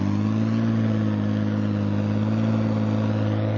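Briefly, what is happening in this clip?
Tigercat 635D grapple skidder's diesel engine running hard under load while dragging a grapple full of trees.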